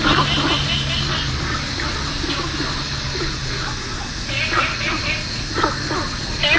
Frogs sound
Binaural recordings
Sony PCM D100+ Soundman OKM II
Puli Township, 桃米巷29-6號, 29 April 2015